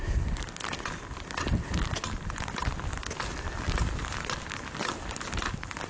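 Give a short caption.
A hiker's footsteps on a dirt and paved trail, with trekking pole tips clicking against the ground in a steady run and occasional low thumps.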